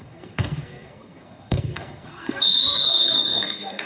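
A couple of sharp thuds of a football being kicked. Then a referee's whistle sounds in one long, steady blast of over a second, signalling a goal.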